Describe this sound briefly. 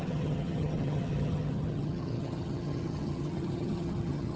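Road vehicle's engine and road noise heard from inside the cabin while driving: a steady low drone with an engine note.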